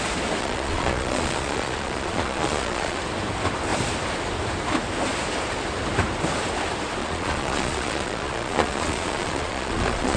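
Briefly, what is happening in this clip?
Archimedes screw hydro turbine turning in the river: steady rushing and churning water with frequent small splashes.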